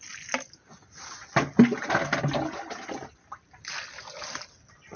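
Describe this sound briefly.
Water sloshing and trickling in a small plastic bucket as it is handled over garden soil, among scattered rustling and clicks.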